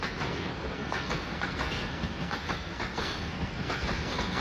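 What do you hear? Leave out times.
Passenger train led by a diesel locomotive running through at speed.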